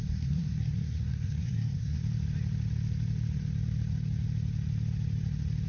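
Sport quad ATV engine idling steadily at close range.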